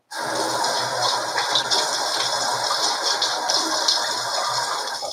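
Sink tap running steadily while water is splashed onto a face before shaving. It comes on about a third of a second in and cuts off just before the end.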